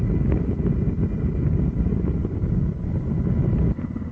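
Steady low rumble of wind buffeting the microphone mixed with engine drone, with a faint steady high whine above it; the rumble drops abruptly about four seconds in.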